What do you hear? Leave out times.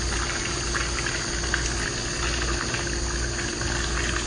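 Microwave oven running with a steady hum and a faint continuous sizzling hiss from the iPhone 6 cooking inside it.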